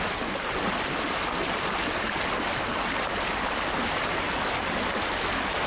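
Steady rush of water along the hull and in the wake of a small sailboat under way.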